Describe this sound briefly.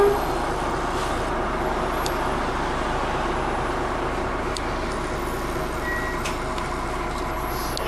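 Engine and road noise of a DAF DB250LF double-decker bus on the move, heard from inside the lower deck.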